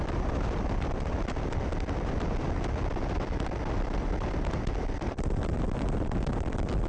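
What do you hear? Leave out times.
A bass boat's outboard motor running under way, a steady hum that climbs slightly in pitch.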